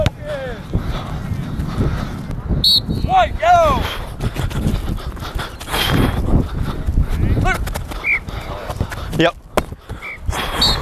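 Rustling, wind and movement noise on a body-worn microphone as a footballer runs through a training drill, with short shouted calls from other players a few times.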